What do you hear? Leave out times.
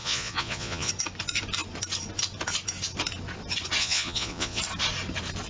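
Close-miked eating sounds: chewing and wet mouth smacks in quick, irregular clicks, with utensils tapping against a bowl.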